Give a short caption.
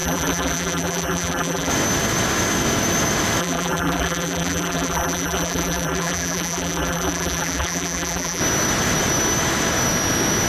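Electric motor and propeller of an FPV Raptor model plane in flight, heard through its onboard Mobius action camera: a steady high whine over a heavy rush of wind noise.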